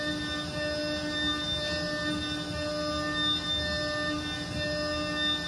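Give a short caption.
Okuma Blade T400 mill-turn spindle driving a six-flute ceramic end mill at 18,000 rpm, dry-milling Inconel 718: a steady whine of spindle and cut that holds unbroken, without pauses.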